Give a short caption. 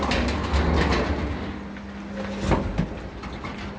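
Electric garbage truck's compactor packing rubbish in the hopper: a steady hum from its hydraulic drive under crunching, crackling plastic bags and repeated sharp knocks of the packer mechanism.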